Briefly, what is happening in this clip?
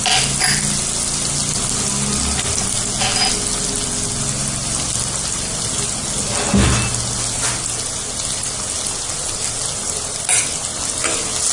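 Chopped onions, green chillies and garlic sizzling in hot oil in a kadhai, with a spatula stirring and scraping against the pan.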